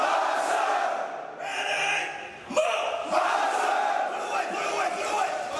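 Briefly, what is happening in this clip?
Many recruits' voices shouting together in loud, drawn-out unison sound-offs.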